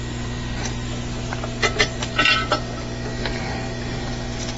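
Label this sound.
hand tools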